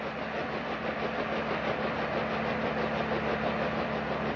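Bell H-13 Sioux helicopter hovering, its piston engine and rotor running steadily.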